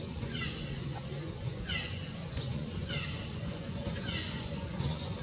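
Birds calling in the surrounding trees: quick calls that sweep down in pitch, repeated about once a second, with a few short high chirps among them, over a steady low background hum.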